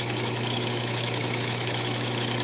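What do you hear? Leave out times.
Wood lathe running steadily, its motor humming evenly as a small blackheart keychain blank spins on a mandrel between centres.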